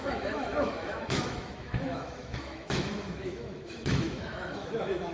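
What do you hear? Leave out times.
Three sharp smacks of Muay Thai strikes landing on padded striking gear.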